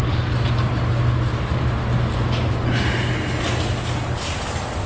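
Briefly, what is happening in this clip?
Scattered clicks and knocks of hand tools and parts being handled, over a steady low rumble.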